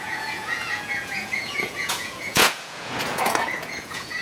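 A single gunshot from the homemade TCCG LangLang Mouser prototype pistol, a sharp crack about two and a half seconds in. Birds chirp repeatedly in the background throughout.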